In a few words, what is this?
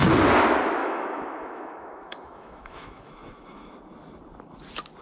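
shotgun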